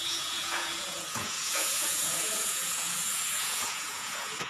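Masala-coated chicken frying in a non-stick pan, a steady sizzling hiss, with a wooden spatula stirring and now and then knocking against the pan.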